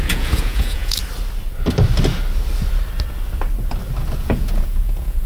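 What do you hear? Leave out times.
Scattered clicks and knocks of someone settling into a car's driver seat and handling the controls before starting.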